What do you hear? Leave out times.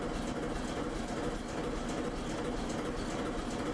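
ČD class 749 diesel locomotive running close by, a loud steady engine drone, with train wheels clattering on the rails.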